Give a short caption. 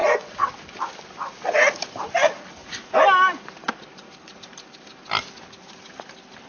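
Blue heelers and horses calling while the dogs drive the horses: a string of short, sharp yips and squeals, about a dozen in all.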